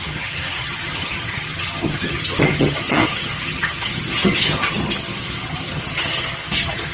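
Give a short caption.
Gulab jamun dough balls deep-frying in hot oil in a wide iron karahi.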